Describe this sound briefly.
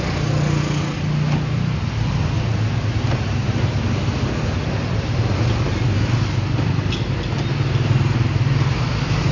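Steady low engine rumble of street traffic, swelling briefly now and then as vehicles pass.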